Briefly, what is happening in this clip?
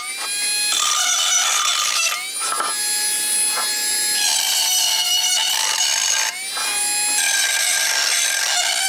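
Metal tool scraping old gasket material out of the deep sealing groove of an engine oil pan, the scraping squealing in high tones that slide up and down, with brief pauses between strokes.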